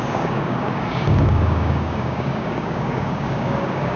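Steady background noise of road traffic, with a low rumble that swells about a second in and fades away over the next second.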